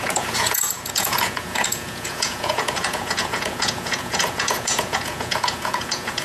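Ratchet spark plug wrench clicking as it loosens and backs out a spark plug: a run of light, irregular ticks and clicks.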